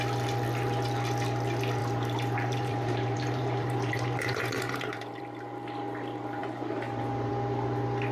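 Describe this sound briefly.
Water rushing and swirling through a miniature model toilet bowl as it flushes blue-dyed water, over the steady hum of a small electric water pump. Several sharper splashes stand out along the way.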